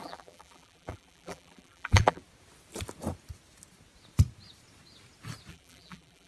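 Stones being handled and set down on the ground, giving a series of short knocks, the sharpest about four and a half seconds in, with footsteps and rustling in grass at the start.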